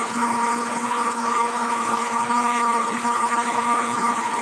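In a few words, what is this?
blender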